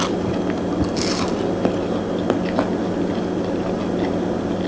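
A person biting into and chewing a piece of fried green banana: a few soft crunches and small clicks, with a faint steady room hum underneath.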